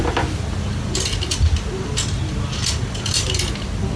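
A soft thump at the start, then faint rustling and light clicks: clothing being handled while a shirt is changed.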